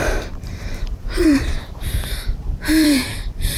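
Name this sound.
human breathing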